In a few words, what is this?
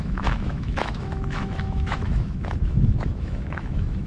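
footsteps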